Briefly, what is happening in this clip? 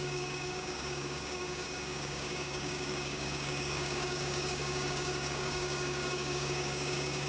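Lawn mower engine running steadily as the mower moves across the grass, a constant hum with no change in speed.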